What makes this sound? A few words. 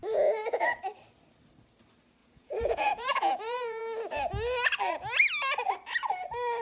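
baby laughter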